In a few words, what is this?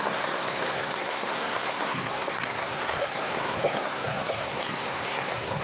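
running water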